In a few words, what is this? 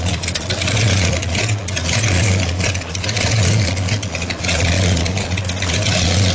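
car engine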